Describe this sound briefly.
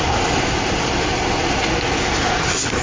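Steady low rumble of a moving Amtrak passenger train heard from inside the car.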